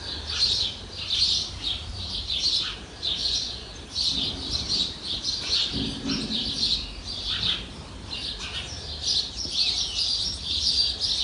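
Small birds chirping continuously in a rapid, high-pitched chorus.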